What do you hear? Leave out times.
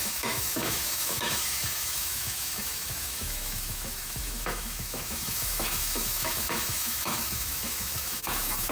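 Onions and peppers sizzling in a hot frying pan with a steady hiss.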